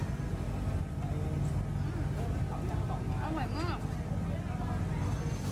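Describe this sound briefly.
Busy street ambience: a steady low rumble of road traffic under scattered voices of people nearby.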